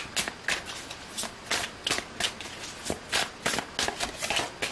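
A tarot deck being shuffled by hand: a run of quick, papery card swishes and slaps, about two or three a second, uneven in spacing.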